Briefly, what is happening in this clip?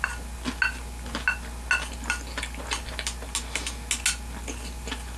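A person eating close to the microphone: chewing.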